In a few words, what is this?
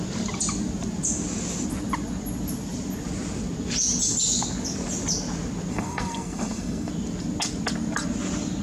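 forest ambience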